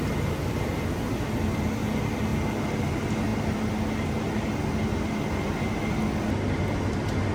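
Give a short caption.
Steady low hum and hiss of kitchen equipment running.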